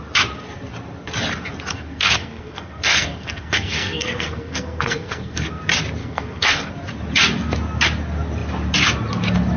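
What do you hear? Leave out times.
Footsteps on a concrete path.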